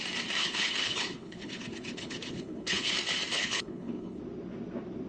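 Hand-cranked stainless steel flour sifter being cranked, a rapid scratchy rattling of its agitator against the mesh, in two bursts: one for just over a second at the start, then a shorter one about two and a half seconds in.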